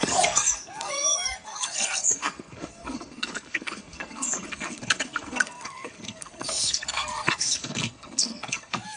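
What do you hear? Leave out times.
A troop of macaques gives many short, high squealing calls that glide up and down, crowding round a crate of bananas to grab the fruit, among scattered clicks and rustles.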